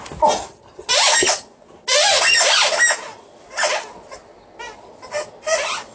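Rubber squeaky ball squeaking as an Alaskan Malamute chews it: about six squeaks of varying length, the longest near the middle.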